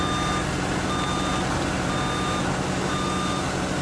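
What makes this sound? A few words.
backup alarm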